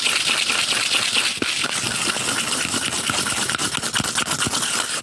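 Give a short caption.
Fast, continuous scratching and rubbing on a cardboard tube close to the microphone: a dense, steady crackle of fine scrapes.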